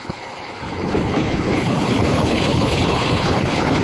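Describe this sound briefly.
A set of SNCF X73500 diesel railcars running past close by.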